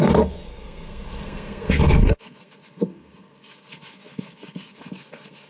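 Heavy metal vise parts clanking twice against each other and the wooden bench, the second clatter cut off abruptly; then faint rubbing and small clicks of a cloth wiping a vise jaw.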